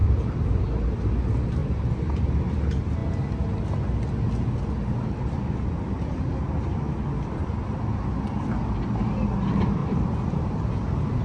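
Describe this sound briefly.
City street traffic noise.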